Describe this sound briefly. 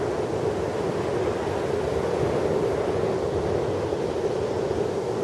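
Heavy Atlantic surf pounding the beach, large waves raised by offshore storms, as a steady dense roar of breaking water with wind buffeting the microphone.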